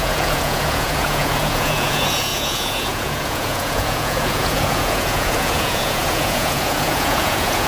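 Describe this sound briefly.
Shallow stream rushing and splashing over rocks and small falls, a steady, loud rush of water.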